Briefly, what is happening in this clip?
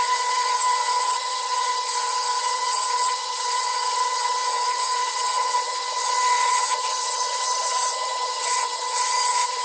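Lumberjack BD370 bench-top belt and disc sander running, a steady motor whine, with the rough scratching of a wooden pallet block being sanded on the belt.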